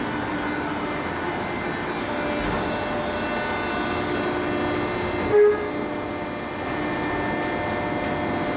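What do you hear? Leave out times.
American two-ram baler running while baling corrugated cardboard: a steady machine drone with many steady tones.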